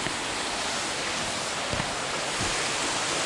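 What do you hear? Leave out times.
Steady rushing of a stream running down a rocky gully.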